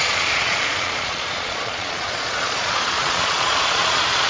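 OO gauge model InterCity 125 train running along garden track: a steady whirr and rumble of motor and wheels on rail, growing a little louder as it comes past close by.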